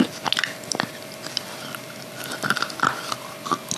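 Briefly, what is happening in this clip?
A person biting and chewing hard, crumbly grey blocks close to a microphone: sharp crunching bites and steady chewing.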